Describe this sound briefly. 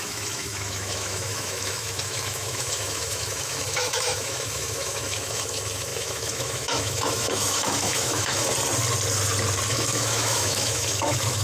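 Mutton and masala sizzling as they fry in an aluminium pressure cooker, with a wooden spoon knocking and scraping against the pot as the masala is stirred into the meat.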